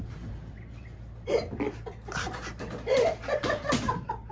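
People laughing in several short, broken bursts, starting about one and a half seconds in.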